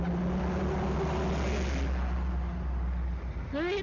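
City commuter bus engine running as the bus pulls away and passes close by. Its low drone swells with a rush of hiss in the middle, then drops away shortly before the end.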